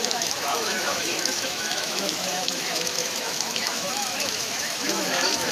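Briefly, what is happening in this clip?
Heavy rain falling steadily in a downpour, an even hiss throughout.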